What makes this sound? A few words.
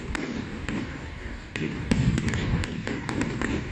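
fireworks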